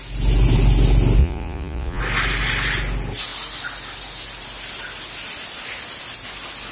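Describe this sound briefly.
Cold box core shooter machine cycling.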